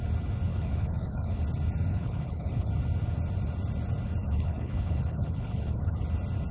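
Steady low rumble of a Coast Guard HU-25 Guardian jet in flight, heard inside the cockpit: engine and airflow noise, with a few faint steady tones above it.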